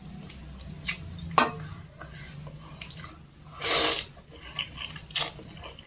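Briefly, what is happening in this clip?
Chicken noodles being slurped from chopsticks.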